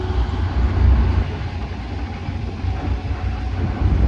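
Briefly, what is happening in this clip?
Diesel engines of a wheeled excavator and farm tractors running, a steady low rumble, with their pitch shifting now and then as they work.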